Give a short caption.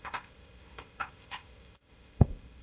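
Irregular light clicks and ticks as a strap clamp is worked and pulled tight around wooden boat pieces.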